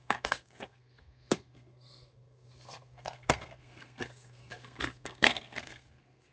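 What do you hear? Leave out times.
Plastic DVD cases and VHS tapes being handled: cases clicking and snapping open and shut and paper inserts rustling, in many short sharp clicks and brief rustles.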